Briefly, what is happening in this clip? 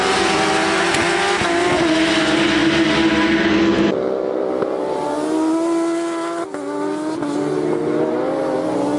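Several racing superbikes' engines screaming past, their pitch climbing and dropping repeatedly as the riders shift gears and brake for corners.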